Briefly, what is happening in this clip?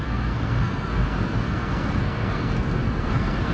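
Steady cabin noise inside a Boeing 717 rolling fast along the runway: engine and rolling noise heard through the fuselage.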